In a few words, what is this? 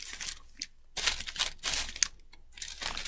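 paper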